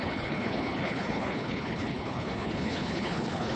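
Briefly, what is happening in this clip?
Boeing 747 freighter's four jet engines at takeoff power.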